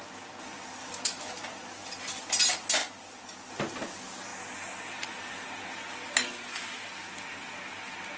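Metal spatula clinking and scraping against a wok while stirring chicken wings in water. There are several sharp clinks, bunched about two seconds in, over a steady low hum.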